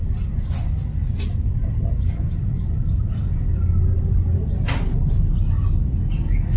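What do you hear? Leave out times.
Outdoor background: a steady low rumble with a few faint bird chirps and a thin, high tone that pulses on and off repeatedly.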